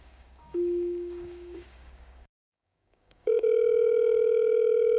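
Akuvox video intercom call tones: a single beep about a second long that fades out as the call is placed from the X912 door station, then a steady ringing tone for about two seconds that stops sharply near the end, signalling the incoming call on the X933 indoor monitor.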